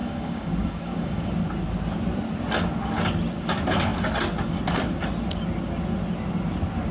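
JCB backhoe loader's diesel engine running steadily as the backhoe digs. A quick run of about five sharp metallic clanks from the backhoe arm and bucket comes about halfway through.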